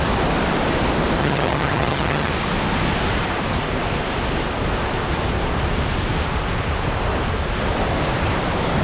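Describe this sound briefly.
Pacific Ocean surf washing into a rocky canyon.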